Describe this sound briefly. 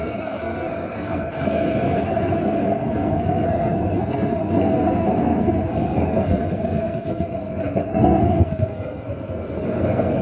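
Homemade diesel burner, a paint spray gun blowing atomized diesel into a perforated steel pipe, burning with a steady rushing flame noise.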